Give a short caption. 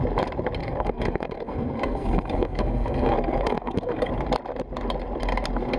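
Mountain bike riding over a rough dirt trail: tyres crunching on the dirt and the bike rattling without pause.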